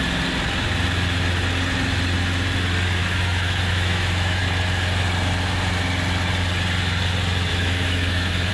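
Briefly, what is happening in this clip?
Piper Cub bush plane's piston engine and propeller.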